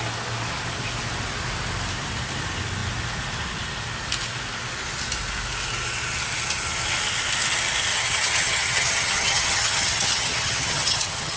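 G-scale model train running along an elevated garden track, a steady low hum with wheel rolling noise that grows louder and brighter about halfway through as it draws closer, with a few sharp clicks near the end.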